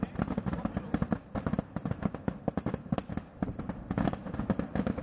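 Massed firework barrage: hundreds of firecrackers and rockets bursting in rapid, overlapping bangs, a dense continuous crackle of explosions with no pause.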